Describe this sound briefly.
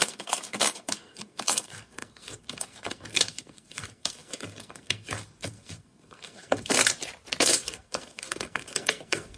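Hands stretching, folding and squeezing a pink fluffy slime, giving dense, irregular crackling and popping as air pockets burst and the sticky slime tears and unsticks.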